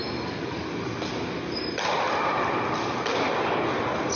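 Two sharp hits of a paddleball, about one and a half and three seconds in, each echoing in a large indoor court, over a steady background rumble.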